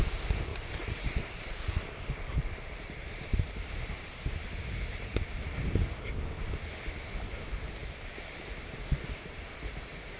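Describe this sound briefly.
Skis sliding and hissing over snow on a downhill run, with wind buffeting the microphone.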